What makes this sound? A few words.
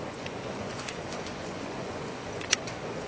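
ambient noise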